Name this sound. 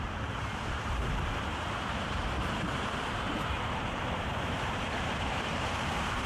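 golf shot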